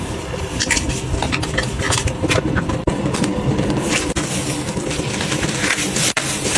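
Close handling sounds: irregular light taps and clicks of cosmetic containers and plastic packaging being picked up and handled, several a second.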